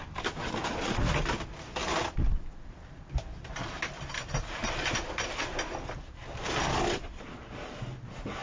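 Hand demolition of water-damaged paneling in a motorhome's over-cab bunk: two sharp knocks about one and two seconds in, scattered clicks and rustling, and a half-second scraping rasp near the end as lining and debris are pulled loose.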